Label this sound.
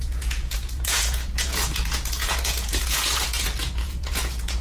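card pack wrapper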